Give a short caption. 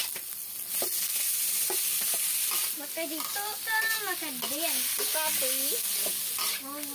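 Shredded bamboo shoots sizzling in a wok while a metal spatula stirs and scrapes them, clicking against the pan.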